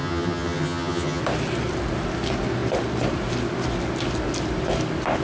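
A spoon mashing cooked sweet potato cubes and butter in a glass bowl: soft squishing with scattered light clicks of the spoon against the glass, the sharpest one near the end, over a steady low hum.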